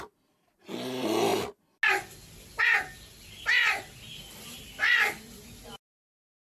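A bear gives two low, drawn-out moaning calls, then a serval gives four short meow-like calls, each under half a second, before the sound cuts off to silence.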